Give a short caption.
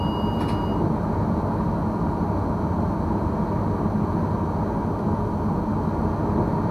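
Steady rumble of a RegioPanter electric multiple unit running at about 100 km/h, heard from inside the driver's cab: wheels on rail and running gear.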